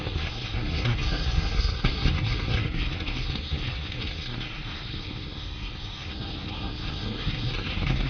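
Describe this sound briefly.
Plarail C12 toy steam locomotive running on plastic track: its small battery motor whirs and its wheels rattle over the track.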